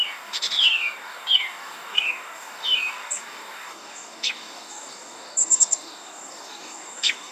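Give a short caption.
Small birds calling: many short, high chips and a few brief trills scattered throughout, over a steady background hiss.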